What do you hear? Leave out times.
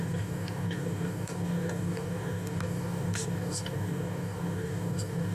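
Chick tapping at its shell from inside a pipped chicken egg.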